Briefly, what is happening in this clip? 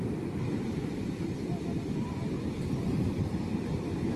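Wind buffeting the microphone over the low rumble of breaking surf, steady throughout.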